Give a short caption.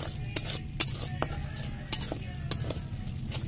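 Steel spoon stirring a thick masala paste frying in a metal kadai, with irregular sharp clinks as the spoon strikes the pan, over a steady sizzle.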